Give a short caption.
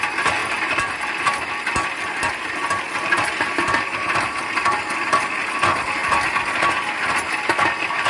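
Homemade guillotine-type branch shredder running: its knives shear together like a pruning shear, chopping leaves and green stems in a steady, rapid mechanical clatter. Under the clatter is the steady whine of its chain and reduction-gear drive.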